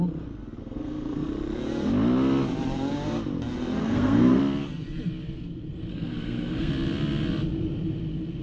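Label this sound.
motorcycle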